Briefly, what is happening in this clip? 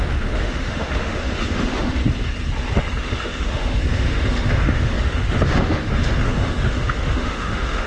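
Wind buffeting a GoPro Hero 9 microphone while riding a 2021 Trek Slash 7 mountain bike downhill, with the tyres rolling over dirt and rock and the bike rattling over bumps. A few sharper knocks from hits stand out along the way.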